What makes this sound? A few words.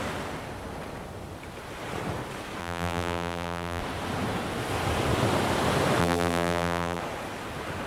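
ocean waves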